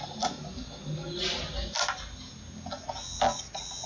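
Handling noise of a cut plastic bottle and electrical tape being wrapped around it by hand: a few sharp plastic clicks and crinkles, three of them about half a second, two and three and a half seconds in, the middle one loudest.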